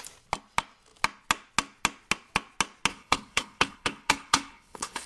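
Hammer tapping a flat screwdriver in quick, even taps, about four a second, with a short pause near the end and a few more taps. The taps drive the screwdriver tip under the lip of the metal cap on an adaptive shock absorber's end so the cap can be pried off.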